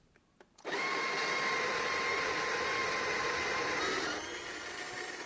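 Breville Smart Grinder Pro burr grinder switched on with a few light clicks, its motor starting about a second in and grinding a batch of grinder-cleaning tablets with a loud, steady whine. About three seconds later it gets quieter and its pitch rises slightly as it keeps running.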